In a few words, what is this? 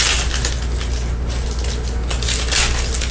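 card pack wrapper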